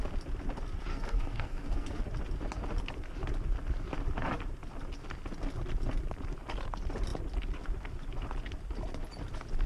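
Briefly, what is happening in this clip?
Mountain bike ridden fast over a rocky dirt trail: a constant low rumble of wind on the microphone with dense rattling and knocking as the bike bounces over stones.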